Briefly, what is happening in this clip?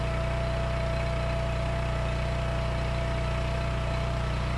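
A 5-inch FPV quadcopter's brushless motors and propellers spin with a steady whine.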